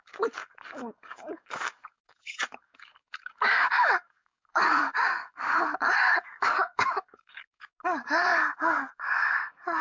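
A woman's close-miked mouth and throat sounds: short scattered mouth noises at first, then louder gagging and gasping from about three and a half seconds in, and breathy moans near the end.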